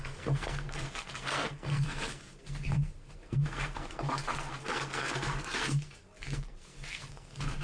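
Rustling, crinkling and tearing of packaging as a sealed box of trading-card packs is opened and the packs are handled, in irregular short bursts over a faint low hum.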